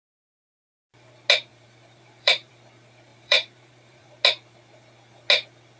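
A clock ticking steadily, one sharp tick about every second, starting about a second in.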